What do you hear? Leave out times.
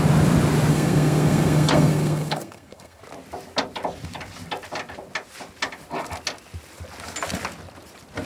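Jet boat's Yamaha 65 outboard running under way.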